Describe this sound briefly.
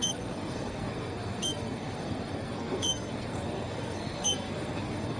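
Bedside patient monitor beeping.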